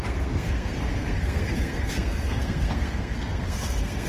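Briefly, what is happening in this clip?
Coal hopper wagons of a freight train rolling past, with a steady rumble of wheels on rail and clacks over rail joints.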